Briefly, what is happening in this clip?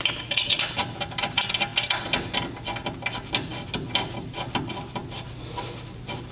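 Irregular metallic clinking and clattering of brake parts being handled as a caliper with new pads is fitted over a drilled and slotted brake rotor.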